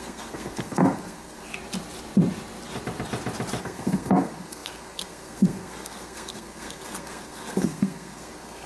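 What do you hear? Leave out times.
Wooden rolling pin knocking and rolling on a wooden board as small puris are rolled out of semolina dough: about nine dull, irregularly spaced knocks with a faint rustle between them.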